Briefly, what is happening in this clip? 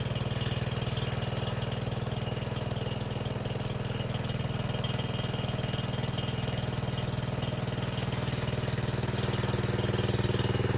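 Husqvarna Rider 13 ride-on mower's newly swapped-in engine starting on its first test run: a few clicks of cranking.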